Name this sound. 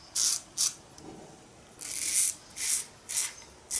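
safety razor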